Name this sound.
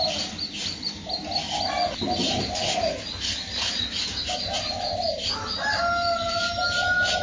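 chicken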